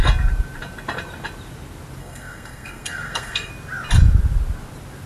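Metal clinks and knocks from a mower lifting jack being handled and fitted to a garden tractor, with two low thuds about four seconds apart.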